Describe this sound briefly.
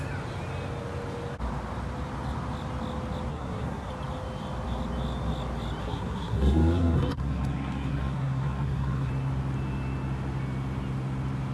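Outdoor ambience.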